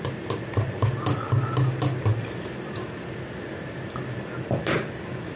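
Utensil clicking against a bowl while mixing a thick batter of egg, sour cream and flour: a run of quick light clicks, about four a second, over the first two and a half seconds, then a single sharper click just before five seconds in.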